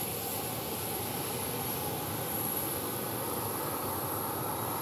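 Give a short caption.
Jet engines of a taxiing Boeing 737 airliner running steadily, a loud rushing sound with a high whine.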